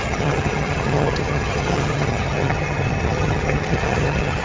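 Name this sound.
boat engine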